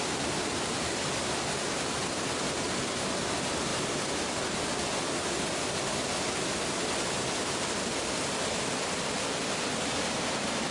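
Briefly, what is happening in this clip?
Small waterfall pouring into a rocky plunge pool: a steady, unbroken rush of falling and churning water.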